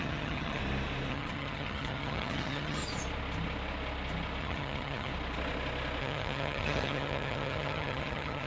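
The inline-six diesel of a 1987 Mercedes-Benz Unimog 1300L running at low revs as the truck creeps down off a trailer ramp. A short falling high squeak comes about three seconds in, and another sharp squeak near the end.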